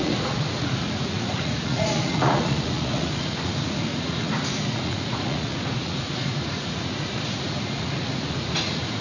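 Steady restaurant room noise, a hiss over a low hum, with a few light clicks of metal serving tongs against steel buffet trays.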